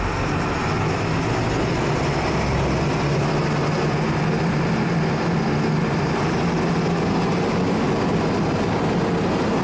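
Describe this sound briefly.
Military LMTV 4x4 truck's diesel engine running steadily under way, heard from inside the cab, with a constant low drone and the rattle and road noise of the cab.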